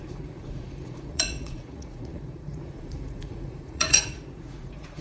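A metal spoon clinking against a glass bowl while stirring a thick pecorino cheese paste: one sharp clink about one and a half seconds in and a quick double clink about halfway through.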